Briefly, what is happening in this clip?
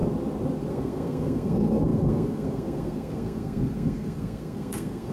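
Rolling thunder.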